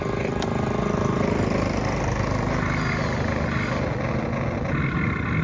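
A Huina remote-control model excavator running steadily, its pitch shifting a few times as the arm swings down and digs the bucket into the dirt.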